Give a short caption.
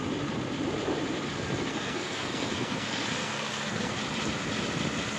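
Tractor engine running under load while its side-mounted rotary mower cuts grass, growing louder as it comes close, with wind buffeting the microphone at times.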